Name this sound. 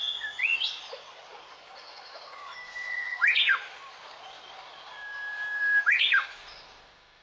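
bird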